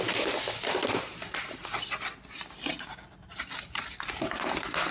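Brown kraft-paper mailer bag rustling and crinkling as it is handled and turned over by hand, with irregular light crackles that grow busier near the end.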